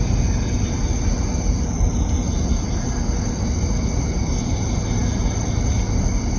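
Steady night chorus of crickets, an unbroken high-pitched chirring, over a constant low rumble.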